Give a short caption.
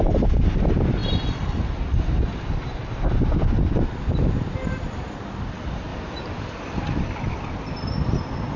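Busy city street ambience: traffic running.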